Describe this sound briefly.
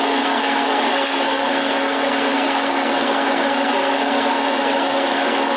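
Steady electrical hum made of a low tone and a higher one over a faint hiss, with a few light taps as a phone is set against a motor housing.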